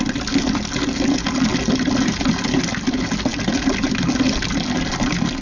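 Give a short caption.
Water running and splashing down an ice-encrusted garden fountain: a steady pouring and trickling sound.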